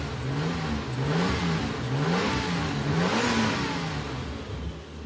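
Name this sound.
car engine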